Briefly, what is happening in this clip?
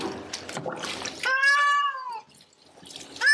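Persian cat yowling over and over in protest at being bathed.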